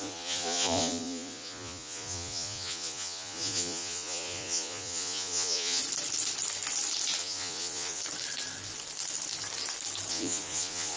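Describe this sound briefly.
A semolina-coated piece of fish frying in shallow oil in a kadai.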